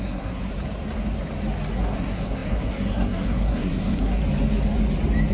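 Engine of a 1932 Ford–style hot rod running at low speed as it rolls slowly past, growing louder as it comes closer.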